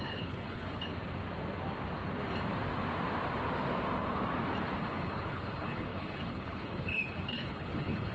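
Road traffic noise: a car passing close by, its tyre and engine noise swelling about three and a half seconds in over a steady background of passing traffic. A few short ticks sound over it, the sharpest about six and a half seconds in.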